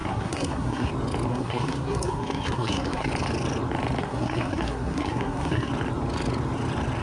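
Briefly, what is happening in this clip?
Kitten purring steadily and contentedly, a continuous low rumble with a light crackle in it.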